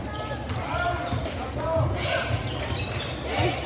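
Live basketball game sounds echoing in a gym: the ball dribbling, sneakers squeaking on the hardwood court, and spectators' voices.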